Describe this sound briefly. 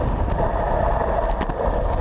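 Steady loud wind rush buffeting a handlebar-mounted camera, with tyre hum on tarmac, as a road bike descends a mountain road at speed; a few faint clicks and knocks.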